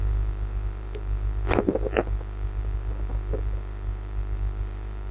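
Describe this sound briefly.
Low steady hum.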